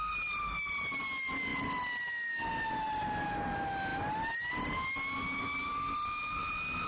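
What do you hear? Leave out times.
Emergency vehicle siren wailing.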